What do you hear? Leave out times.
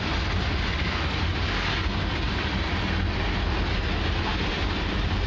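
Freight train of hopper cars rolling past close by: a steady rumble and rattle of steel wheels on the rails.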